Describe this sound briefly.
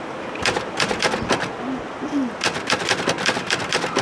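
Portable manual typewriter being typed on.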